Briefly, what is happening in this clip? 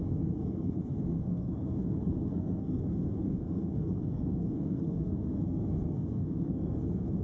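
Jet engines of a Boeing 767-300ER at takeoff thrust, heard from inside the cabin.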